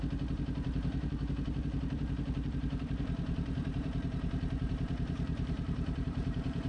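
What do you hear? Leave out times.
Kawasaki Ninja 400's parallel-twin engine idling steadily at an unchanging pitch.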